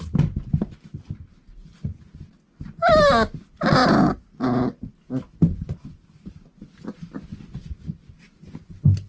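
Four-week-old Irish Setter puppies at play: three short, high puppy barks in quick succession about two and a half seconds in, the first falling in pitch. Between them come light scuffling and clicking of paws on the pen floor and blankets.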